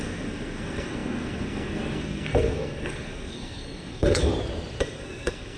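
A football's impacts: a sharp thud, then about two seconds later a louder bang with a short ring as the ball strikes something hard, followed by two lighter bounces.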